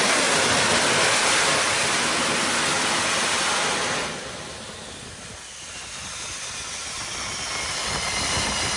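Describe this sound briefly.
Roar of a MiG-29K fighter's twin jet engines.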